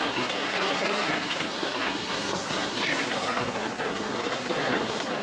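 Steady wind noise on the deck, with sailcloth rustling and flapping as a sail is lowered.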